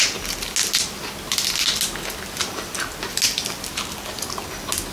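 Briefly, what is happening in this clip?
Close-up chewing and crunching of raw, crisp agati (Sesbania grandiflora) flowers, with short wet mouth clicks.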